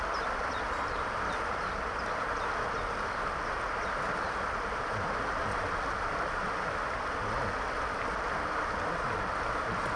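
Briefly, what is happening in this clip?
River water rushing steadily, an even hiss that holds at one level throughout.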